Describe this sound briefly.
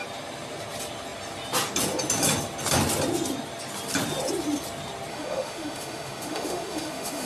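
Domestic Giribaz pigeons cooing in a loft.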